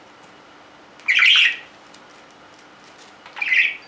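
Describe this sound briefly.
Pet budgerigar chattering.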